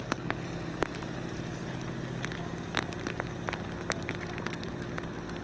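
Rain pattering steadily, with scattered sharp ticks of drops at irregular moments, over a faint low steady hum.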